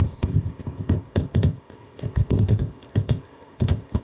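Computer keyboard keys tapped in irregular clusters of clicks while text is deleted and selected in a code editor.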